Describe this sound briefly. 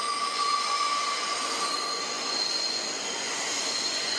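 R68A subway train coming into the station with its steel wheels squealing on the curved track. It is a loud, steady, high-pitched squeal made of several held tones over the running noise of the cars, and the tones shift as it comes in.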